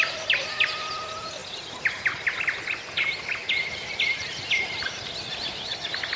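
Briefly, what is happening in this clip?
Several songbirds singing, overlapping runs of rapid trills and short chirps.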